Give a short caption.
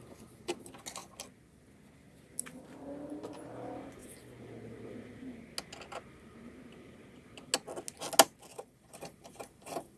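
Scattered clicks, taps and scrapes of hand tools on plastic door trim and metal, as a screwdriver and a plastic pry tool work at the trim around an Audi S3's rear door window.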